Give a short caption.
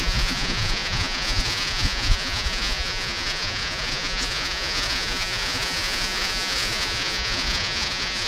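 Heavy rain falling steadily on a paved street and pavement, an even hiss of pouring rain and splashing.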